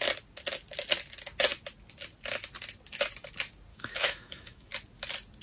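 Dry paper crackling and rustling as stuck-together paperback books are handled and worked apart, a rapid, irregular series of short crackles, the loudest a little past three and a half seconds in.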